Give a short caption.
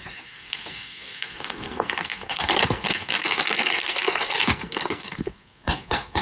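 Small plastic spoon stirring and scraping powder and water in a plastic candy-kit tray: a rapid scratchy rasping in two long spells.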